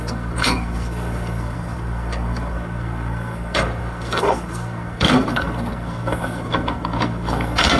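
A few short knocks and clicks of espresso gear being handled: a scale set on the drip tray, the portafilter locked into the group head, and a cup set on the scale. The two loudest knocks come past the middle and near the end, over a steady low hum.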